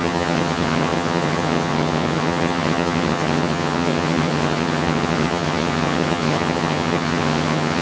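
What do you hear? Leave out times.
Heavy ocean surf breaking, mixed with a shallow creek rushing over rocks, a steady dense wash of water noise.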